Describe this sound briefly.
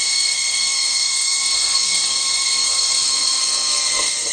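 Hand-held electric drill boring holes through a wooden board for caster bolts.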